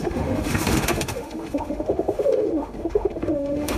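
Male roller pigeons cooing repeatedly in low, warbling phrases, with a few sharp taps about half a second in and near the end.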